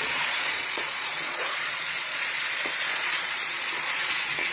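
Beef, potatoes and chana dal sizzling in oil while a wooden spatula stirs them, with a few light knocks of the spatula against the pot.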